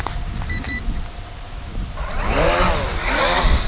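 Bayangtoys X16W quadcopter's motors and propellers lifting off, with a buzzing whine that swings up and down in pitch from about two seconds in as the throttle changes. Before that, wind rumbles on the microphone, with a short beep about a second in.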